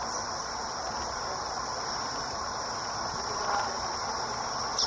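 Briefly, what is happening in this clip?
Steady high-pitched insect chorus from grassland.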